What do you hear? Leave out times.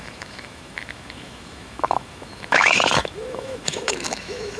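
Rubber bulb syringe being squeezed into a soil burrow: mostly quiet.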